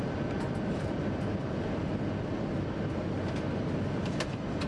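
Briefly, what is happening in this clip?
Steady cabin noise of a Boeing 747-8 airliner in cruise: a deep, even rush of airflow and engine drone, with a few faint clicks.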